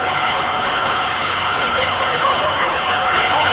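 Large indoor exhibition hall ambience: a steady din of crowd noise with faint distant voices.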